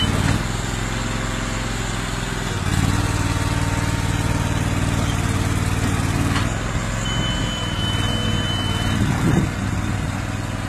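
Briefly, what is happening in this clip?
A miniature tracked car-moving crawler runs steadily under the load of a car, its motor note shifting a few times as it moves.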